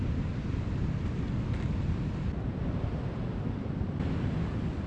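Ocean surf washing on a beach, with wind on the microphone.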